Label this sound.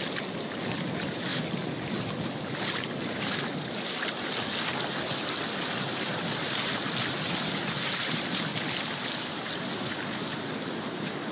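ocean surf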